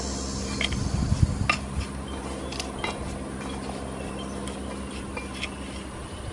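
Small trowel clicking and scraping against a glazed ceramic flower pot as wet Portland cement is spread over its broken side: scattered light clinks, busiest and loudest a half to one and a half seconds in.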